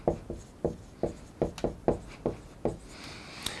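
Dry-erase marker writing on a whiteboard: a run of short, irregular strokes as the letters go down, with a longer rubbing stroke near the end.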